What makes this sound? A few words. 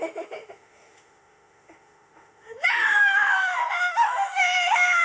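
scream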